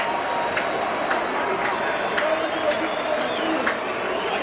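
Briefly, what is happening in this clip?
Ballpark crowd: a steady din of many people talking at once in the stands, with scattered sharp claps or knocks.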